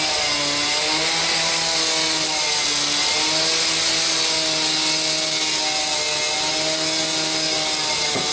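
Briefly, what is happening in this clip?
Small engine of a power tool running at high speed, its pitch dipping again and again as it takes load.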